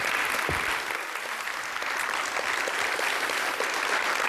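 Audience applauding, a steady clapping of many hands.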